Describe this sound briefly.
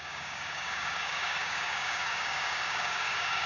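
Massey Ferguson 385 tractor's four-cylinder diesel engine running steadily as it pulls a heavily loaded trolley.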